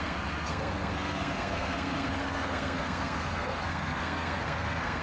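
Steady vehicle and traffic noise: an even rushing hiss over a low hum, cutting off abruptly near the end.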